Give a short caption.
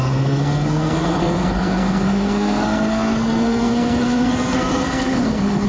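Honda CBR650R inline-four engine idling steadily.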